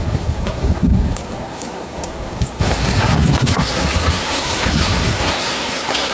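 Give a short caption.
Footsteps on leaf-strewn ground.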